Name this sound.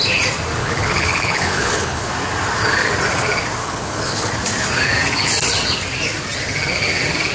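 frog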